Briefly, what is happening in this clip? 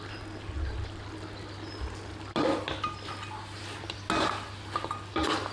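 Pork ribs with lemongrass and kaffir lime leaves sizzling in a pan as they are stir-fried, with a spatula scraping and knocking against the pan.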